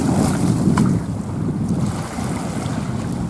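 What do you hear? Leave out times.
Batik Air ATR 72-600 twin turboprop climbing away overhead.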